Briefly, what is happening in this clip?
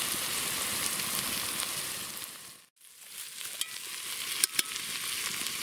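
Chopped onions frying in rendered bacon fat in a pot over a campfire.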